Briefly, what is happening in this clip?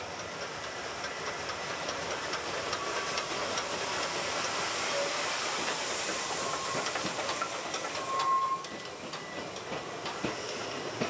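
Narrow-gauge steam train running past with a steady steam hiss.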